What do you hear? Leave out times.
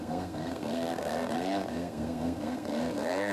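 120cc two-stroke gas engine of a giant-scale aerobatic RC plane holding the model in a hover, its revs rising and falling constantly as the throttle is worked.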